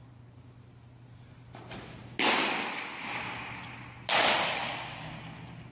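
Two loud, sharp pops of a thrown baseball smacking into a leather glove, about two seconds apart, each ringing on with a long echo through the indoor training hall.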